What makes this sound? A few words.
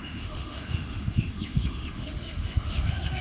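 birds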